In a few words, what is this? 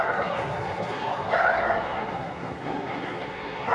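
dog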